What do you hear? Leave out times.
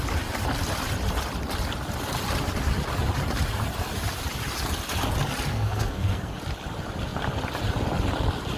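A car driving along a mountain road: a steady low engine and road rumble, with wind buffeting the microphone.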